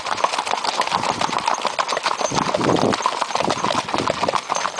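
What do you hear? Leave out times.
Horses' hooves beating a quick, even, unbroken rhythm on a gravel road as the horses gait along at a smooth pace short of a gallop.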